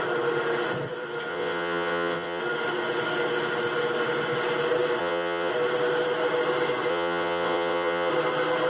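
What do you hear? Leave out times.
A Jeep CJ-5 Renegade driving, heard from inside the vehicle.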